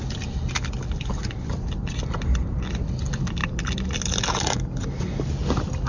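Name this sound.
chewing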